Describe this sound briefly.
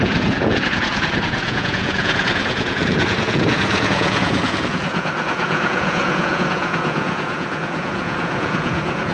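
Loud, steady machinery noise from helicopter logging.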